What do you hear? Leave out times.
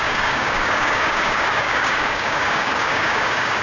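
Steady rain falling, a dense even hiss of drops.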